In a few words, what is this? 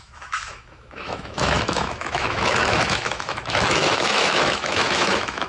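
chip bag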